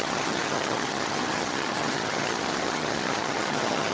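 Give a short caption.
A waterfall about 22 m high and 6 m wide, rushing steadily down a rock face onto rocks.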